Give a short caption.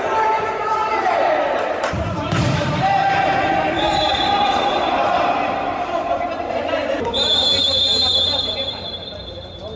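Futsal being played on a hard indoor court: the ball thuds as it is kicked and bounces, and players and onlookers shout.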